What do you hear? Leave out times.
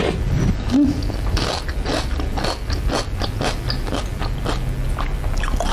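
A person chewing springy beef meatballs (pentol) in spicy broth close to the microphone.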